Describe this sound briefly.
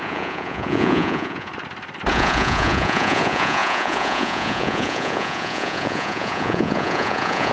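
Volvo BM 2250 farm tractor's diesel engine running as the tractor drives along a road and turns onto gravel.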